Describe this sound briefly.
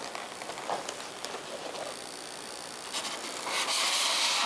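Cardboard box and its styrofoam packing being handled and opened by hand: scattered rustles, scrapes and sharp knocks.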